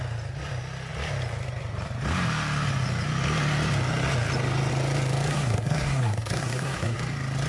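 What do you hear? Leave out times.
Four-wheeler (ATV) engine running, its note rising and falling as it is throttled up and eased off several times.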